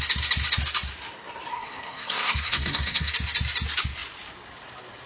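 Single-cylinder Honda CBR150 engine in a Supra 125 motorcycle being cranked over twice, each attempt about a second and a half of even chuffing turns, about five a second. The engine does not catch.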